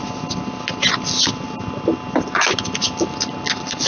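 A foil baseball card pack torn open and its cards pulled out and handled in nitrile-gloved hands: irregular crinkles and rustles with a few sharp crackles.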